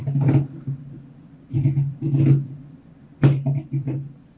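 Pinking shears snipping through the curved seam allowance of a fabric bag lining, in three runs of short cuts, then one sharp click near the end.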